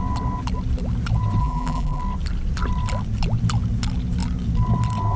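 Water splashing and gurgling with many sharp clicks, under a low rumble. A steady high tone comes and goes several times.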